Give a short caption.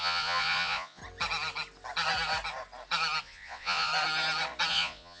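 Domestic goose honking, a series of loud honks in quick succession.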